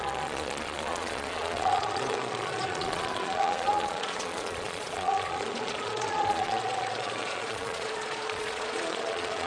L'Aquila, Santa Maria Paganica - 2017-06-08 06-Pzza S.Maria Paganica
L'Aquila AQ, Italy, 8 June 2017, 23:00